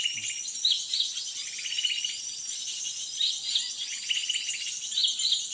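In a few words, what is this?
bird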